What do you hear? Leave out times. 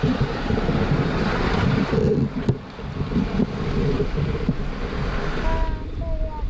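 Car driving on a highway, heard from inside the cabin: a steady low engine and tyre rumble, with road and wind noise swelling at times. The sound drops away abruptly for a moment a few times.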